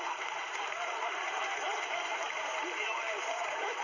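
Men's voices talking over one another with laughter, played through a television speaker and picked up by a phone, so the sound is thin with a steady hiss underneath.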